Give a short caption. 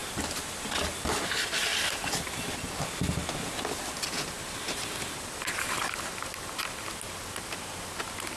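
Handling noise: irregular rustles and scattered small clicks.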